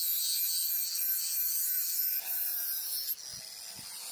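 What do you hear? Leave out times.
Angle grinder with an abrasive disc grinding rust off the steel blade of a hand-forged cleaver: a steady hiss of abrasive on metal over the motor's whine, which rises and falls in pitch as the disc is pressed and moved.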